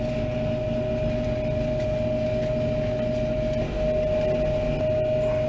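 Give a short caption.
Steady machine hum with one constant tone, with a few light clinks of laboratory glassware.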